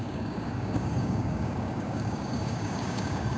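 Steady low rumble of a coach bus's diesel engine idling close by, with no change through the stretch.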